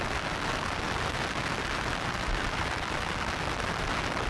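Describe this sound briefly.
Heavy rain falling steadily, a dense even hiss with a few sharper drop hits now and then.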